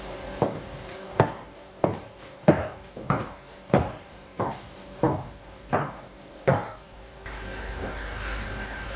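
A slow, even beat of about ten knocks, roughly three every two seconds, each dying away quickly. They stop about three-quarters of the way through, leaving a faint steady hum with a thin high tone.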